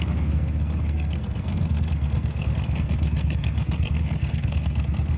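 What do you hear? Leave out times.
Hot rod engines running with a steady deep rumble.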